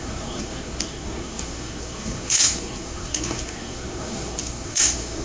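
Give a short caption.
A small lighter being flicked with the thumb.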